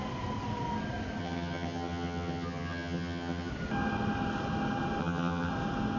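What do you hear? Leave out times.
Dubai Metro train cabin as the train brakes into a station: a steady low rumble with the electric drive's whine falling in pitch as it slows.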